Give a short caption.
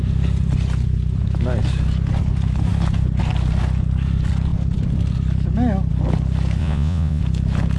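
A snowmobile engine idling steadily throughout. Over it come scraping and rustling as a plastic bag lashed to the tow sled is handled.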